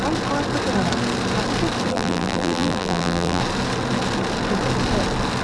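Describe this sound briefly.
Steady road and tyre noise heard inside a car cabin cruising on a rain-wet expressway, with muffled talk underneath.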